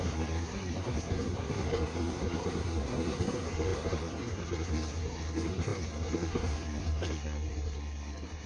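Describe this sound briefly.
Container freight train passing close by.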